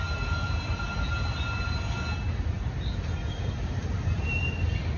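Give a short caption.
D19E diesel-electric locomotive approaching with a low engine rumble that slowly grows louder as it nears.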